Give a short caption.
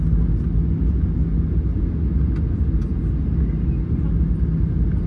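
Boeing 737-800 cabin noise while taxiing: a steady low rumble from the jet engines at taxi power.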